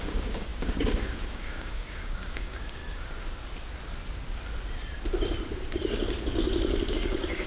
Green Ln, Malton, UK - pheasants leaving roost ...
pheasants leaving roost ... dpa 4060s in parabolic to MixPre3 ... bird calls from ... wren ... blackbird ... treecreeper ... crow ... redwing ... fieldfare ... robin ... red-legged partridge ...